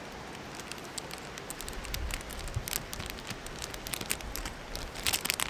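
Thin clear plastic sandwich wrapper crinkling and crackling as hands handle it and pull a sandwich out, the crackles coming thickest near the end.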